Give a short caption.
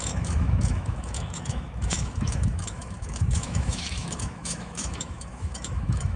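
Plastic basket wires rattling, clicking and rustling against one another as strands are pulled through and tied into knots, with low bumps from hands handling the work.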